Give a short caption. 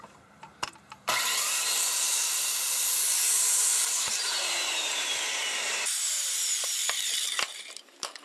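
Corded Skilsaw circular saw running and crosscutting a 2x4 wall stud.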